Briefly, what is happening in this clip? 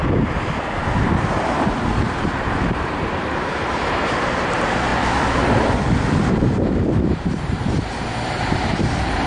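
A Class 66 diesel freight locomotive with its two-stroke V12 engine draws slowly closer at the head of a freight train. It is heard against steady road-traffic noise and gusts of wind buffeting the microphone.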